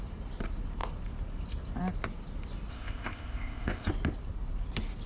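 Scattered small taps and clicks of gloved hands and a small garden tool working soil into a plant pot, with three sharper knocks close together about three and a half seconds in.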